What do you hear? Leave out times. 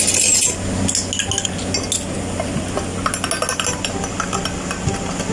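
Drink-making clatter.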